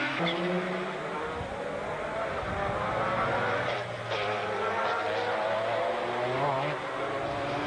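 Engines of Group C sports-prototype race cars running at speed as several cars go past in succession, their notes overlapping. The pitch climbs as the cars accelerate, with brief breaks where they shift.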